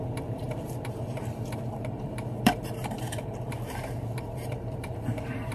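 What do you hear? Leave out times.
Soft chewing and mouth clicks from someone eating a glazed donut, over a steady low hum inside a car cabin.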